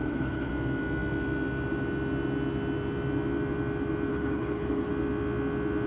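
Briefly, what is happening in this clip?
Rolls-Royce RB211-535E4 turbofan of a Boeing 757-200 running steadily in flight, heard inside the cabin beside the wing as a loud, even rush with several steady humming tones.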